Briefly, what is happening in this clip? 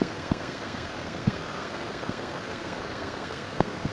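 Steady heavy rain falling.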